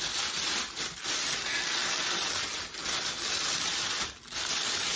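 Tissue paper rustling and crinkling as hands rummage through wrapped items, coming and going irregularly.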